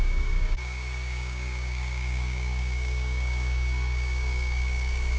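Tarot 4008 brushless motor spinning a carbon-fibre propeller at full throttle on a test stand: a steady hum with a thin high whine above it, slowly getting louder. Its tone changes abruptly about a second in, at an edit.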